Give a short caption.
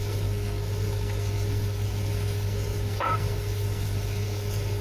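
Cream sauce with tuna sizzling gently in a frying pan over a steady low hum.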